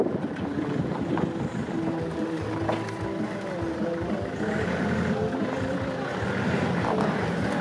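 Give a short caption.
Truck engine running, with a steady low hum whose pitch shifts a few times, and scattered knocks and rattles.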